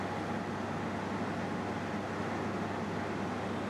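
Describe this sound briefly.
Pioneer 200 light aircraft's piston engine and propeller droning steadily in flight, heard inside the cockpit together with the rush of the airflow. Its tone shifts slightly a few times.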